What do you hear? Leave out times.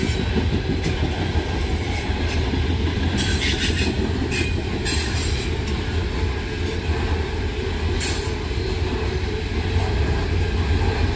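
Coal hopper cars of a freight train rolling steadily past: a continuous low rumble of steel wheels on rail, with scattered short high-pitched wheel squeals and clicks.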